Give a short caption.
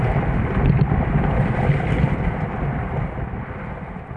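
A jeep driving, heard from inside the cab: steady engine and tyre rumble with wind buffeting the microphone.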